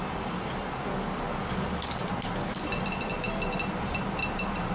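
Glass jar being handled, clinking in quick irregular taps, each with a short high ring, starting about two seconds in over a low room hum.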